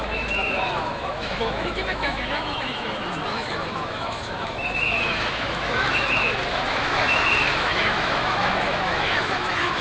白沙屯, Tongxiao Township, Miaoli County - Matsu Pilgrimage Procession
Matsu Pilgrimage Procession, Crowded crowd, Fireworks and firecrackers sound